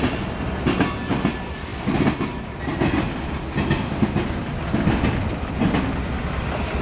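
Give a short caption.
Freight train boxcars rolling past at close range: a steady rumble of steel wheels on rail, with irregular clicking and clattering as the wheels pass over rail joints.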